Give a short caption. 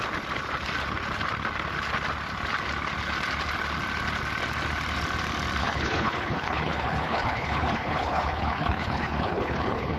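Motorcycle riding along a road at speed: steady engine noise mixed with wind rush over the microphone.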